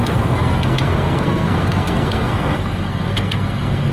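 Steady low street-traffic hum, with a few light clicks in the first second and two more near the end, from ATM keypad buttons being pressed.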